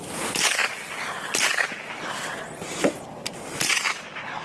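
Smith & Wesson M&P 15-22 .22 LR semi-automatic rifle firing four single shots, each a sharp crack with a short echo, unevenly spaced about a second apart; the third is weaker than the others.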